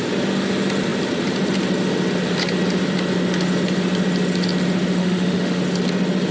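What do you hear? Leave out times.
Steady hum of an idling engine, with a few light clicks as the clips on a truck's plastic air-cleaner housing cover are worked open.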